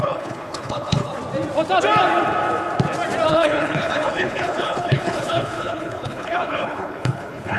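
Footballers' shouts and calls, loudest about two seconds in, with the ball being kicked about seven times in short sharp thuds. The sound echoes in a large indoor football hall.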